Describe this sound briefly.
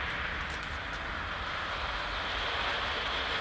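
A car driving up the street.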